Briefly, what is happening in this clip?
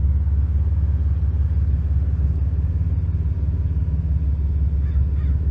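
Audiobahn AW1508X 15-inch subwoofer, its surround glued back on, playing a loud, steady deep bass note in a carpeted box inside a truck cab.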